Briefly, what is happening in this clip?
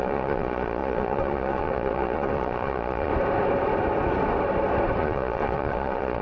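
Steady wind rush and road noise on a bicycle-mounted GoPro Hero3 riding at speed, loud and unbroken.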